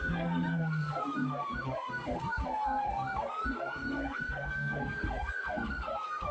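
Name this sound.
siren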